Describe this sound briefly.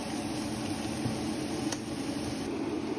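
Kitchen range hood exhaust fan running steadily.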